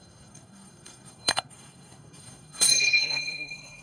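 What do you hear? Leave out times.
Bubble wrap being pulled off and handled: irregular crinkling and crackling.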